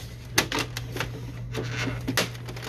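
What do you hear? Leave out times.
Irregular plastic clicks, snaps and rattles as the clips of a Canon Pixma MG5520 printer's control panel are pressed and the panel is pried and handled, over a steady low hum.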